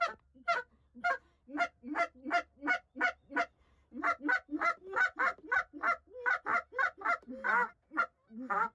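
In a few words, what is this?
goose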